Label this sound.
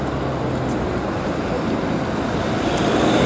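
engine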